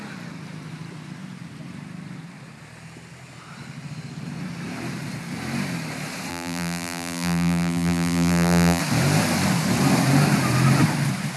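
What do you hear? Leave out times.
Quad bike (ATV) engines revving and falling back as they drive through a shallow stream, with water splashing around the wheels.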